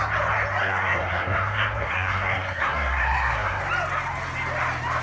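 A pack of excited sled dogs yelping and howling together, a dense chorus of many overlapping high cries: the eager noise of teams waiting to run.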